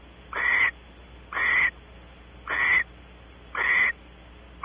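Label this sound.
barn owl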